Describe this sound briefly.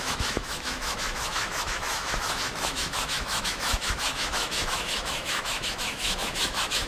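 A blackboard being wiped with an eraser: quick, steady back-and-forth rubbing strokes scraping chalk off the board.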